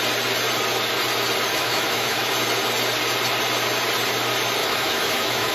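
Portable table saw running steadily while a plywood disc is worked across its blade, trimming small facets off the edge to round it toward a circle.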